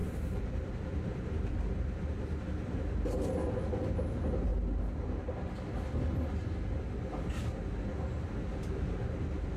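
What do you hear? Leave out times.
Siemens ES 64 F4 electric locomotive running on the line, heard from the cab: a steady low rumble of wheels on rail with a steady hum. Scattered sharp clicks and knocks come through now and then.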